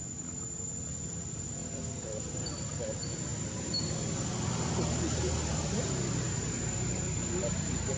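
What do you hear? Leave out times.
Outdoor background: a steady high-pitched insect trill over a low rumble, with faint distant voices.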